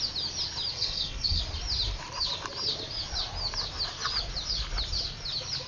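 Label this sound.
rooster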